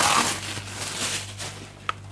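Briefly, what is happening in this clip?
Kitchen handling noises as marinated chicken goes into a cooking pot.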